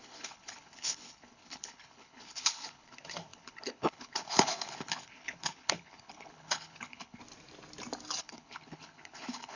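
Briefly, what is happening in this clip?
A person chewing mouthfuls of burger and fries: quiet, irregular mouth clicks and small crunches.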